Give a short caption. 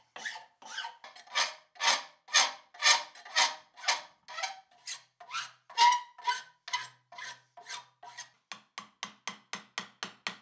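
Hand file being drawn in strokes over an axe's wooden handle where it meets the metal of the head and straps, filing the wood and metal flush.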